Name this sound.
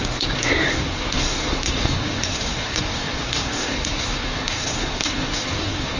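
knitting needles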